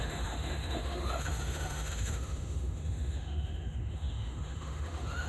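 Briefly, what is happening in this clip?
Traxxas Rustler XL-5 RC truck's stock brushed electric motor and gears whining as it accelerates across grass on a 2S LiPo.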